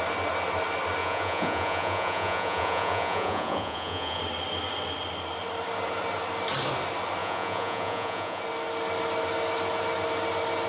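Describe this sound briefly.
Harrison 140 centre lathe running, turning a steel bar between centres as the tool takes a cut: a steady drone from the machine with steady higher tones, and a few sharp clicks. The cut is running cleanly without chatter.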